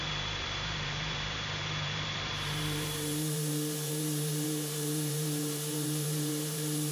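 OPTIMUM F-150 CNC milling machine cutting aluminium, a steady rushing machining noise. About two and a half seconds in it changes to a steadier hum with a tone that pulses about one and a half times a second, as the engraving pass begins.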